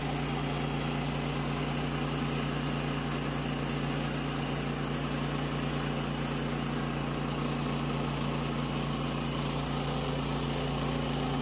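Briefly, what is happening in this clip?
Norwood PM14 portable bandsaw mill's gas engine running steadily as its band blade saws through a pecan cant.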